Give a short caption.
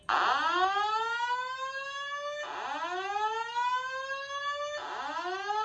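Simplex 4100ES voice evacuation system sounding its alarm tone through a wall-mounted speaker-strobe.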